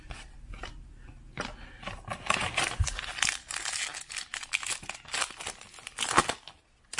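A Topps Big League Baseball foil card pack being torn open and its wrapper crinkled. A dense crackle starts about one and a half seconds in and runs for several seconds.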